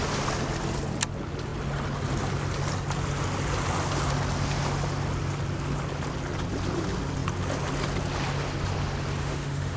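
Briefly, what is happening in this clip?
Small lake waves washing against shoreline rocks, with wind on the microphone and a steady low hum underneath.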